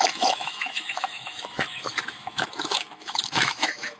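Foil pack wrapper crinkling and tearing as it is peeled open by hand: a quiet, irregular string of crackles with one sharper snap a little under two seconds in.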